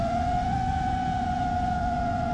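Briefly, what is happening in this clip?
FPV quadcopter's motors and propellers whining steadily, the pitch drifting slowly up and down with the throttle, over a low rumble.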